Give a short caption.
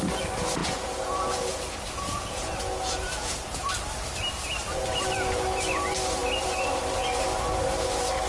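Footsteps and rustling through dry brush.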